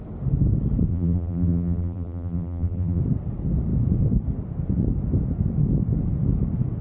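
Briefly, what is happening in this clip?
Wind buffeting an outdoor microphone: a steady low rumble that rises and falls in gusts.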